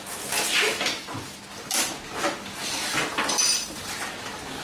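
Scattered handling noises around a meeting table: papers rustling and being shuffled, with a sharp click about two seconds in and a brief light clink a little later.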